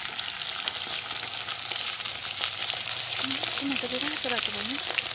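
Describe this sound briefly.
Fish steaks frying in hot oil in a wok: a steady crackling sizzle of bubbling oil.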